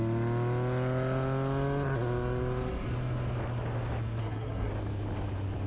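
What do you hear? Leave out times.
Yamaha MT-09 three-cylinder motorcycle engine running while riding at speed, with heavy wind rush over the microphone.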